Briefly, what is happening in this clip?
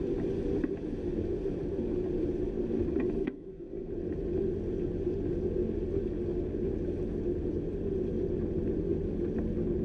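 Twin Honda 225 V6 outboard motors running under way, with hull wash and wind.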